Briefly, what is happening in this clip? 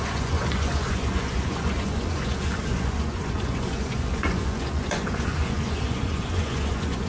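Chicken curry simmering and sizzling in a nonstick wok with a steady bubbling crackle as it is stirred with a wooden spatula.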